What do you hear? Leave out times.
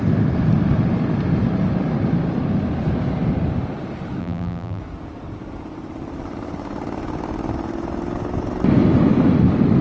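Wind rushing over the microphone of a camera moving fast down a mountain road behind cyclists, with a steady hum underneath.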